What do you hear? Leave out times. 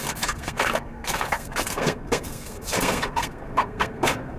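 Metal carburetor parts clinking and scraping as the carburetor is taken apart by hand and with a screwdriver. The clicks are scattered.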